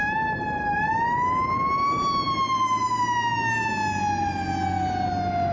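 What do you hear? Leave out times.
Emergency vehicle sirens.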